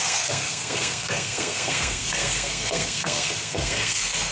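Wooden spatula stirring diced carrots and beans in a metal pan of frying masala, scraping and knocking against the pan about twice a second over a soft sizzle. The stirring starts about half a second in.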